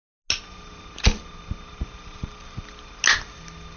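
Three loud, sharp clicks spread over a few seconds, with several fainter ticks between them.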